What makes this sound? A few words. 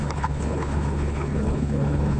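pouring water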